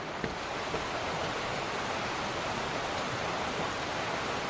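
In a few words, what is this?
creek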